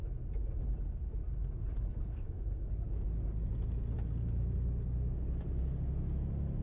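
Semi truck's diesel engine droning inside the cab while driving, with road noise and light cab rattles. The low engine note grows fuller and louder about halfway through as the engine pulls harder.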